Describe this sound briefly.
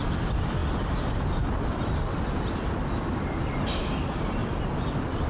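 Steady outdoor background rumble with a few small birds chirping, high and brief.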